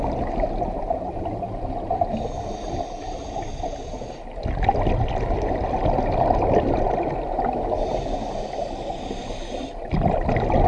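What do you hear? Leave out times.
Scuba diver breathing through a regulator underwater.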